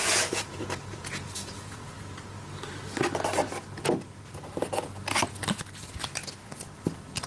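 Ganbaride trading cards being handled and set down on a wooden table: a brief rustle of card at the start, then a few scattered sharp taps and clicks of cards against the tabletop, mostly in the second half.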